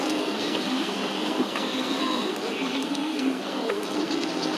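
Shallow sea water lapping and trickling against a rocky sea wall, a steady wash of water sound.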